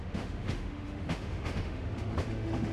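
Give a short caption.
Passenger train running at speed: the wheels clatter over rail joints in a fast, irregular clickety-clack over a steady rumble.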